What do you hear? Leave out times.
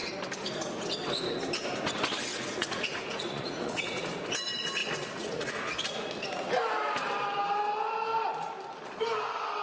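Épée bout in a large hall: a steady run of sharp clicks and thumps from the fencers' footwork on the piste and their blades, under voices around the strip.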